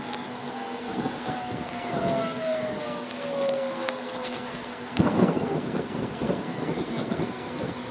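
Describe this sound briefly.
Scattered scraping, crackling and knocks from asphalt shingles being cut with a utility knife and pried up off a roof deck, with boots shifting on the roof, over a steady low hum.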